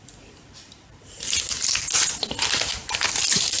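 Crinkling and rustling of the clear plastic packaging on sheets of alphabet stickers as they are handled and swapped, starting after about a second of near silence.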